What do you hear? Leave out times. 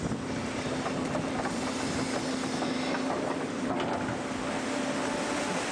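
A Volvo crawler excavator's diesel engine running with its hydraulics working, the engine note rising and falling under load, over water rushing through a breached beaver dam.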